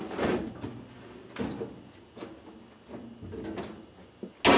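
Wet laundry being pulled by hand out of a dryer drum: cloth rustling and soft slaps in a few separate handfuls, then a single loud thump near the end.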